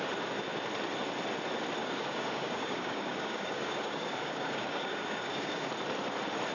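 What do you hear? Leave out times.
MH-47G Chinook running on the ground with both rotors turning: the steady rush of the blades with a high, constant turbine whine over it. Its engines are kept running while it is hot-refueled.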